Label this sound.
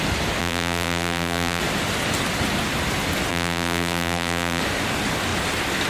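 rain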